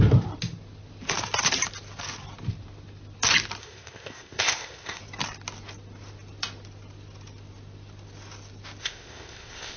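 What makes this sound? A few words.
cat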